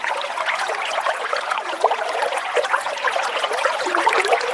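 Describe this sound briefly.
Saltwater aquarium water trickling and bubbling steadily: a dense, even patter of small splashes with no low rumble.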